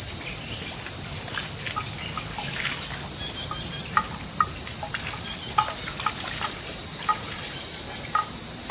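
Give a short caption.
Steady high-pitched drone of an insect chorus, with scattered short clicks and knocks throughout.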